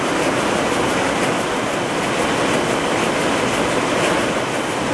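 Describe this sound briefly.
Textile machinery in a towel factory running with a loud, steady, rapid mechanical clatter.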